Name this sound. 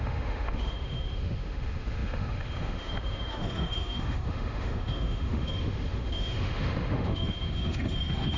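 wind noise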